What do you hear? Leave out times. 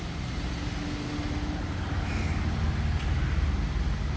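Steady low outdoor rumble that rises and falls a little.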